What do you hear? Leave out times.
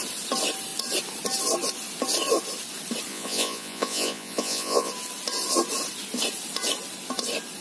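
Metal spatula scraping and knocking against a metal wok while sliced onions and chilies fry in oil with a sizzle.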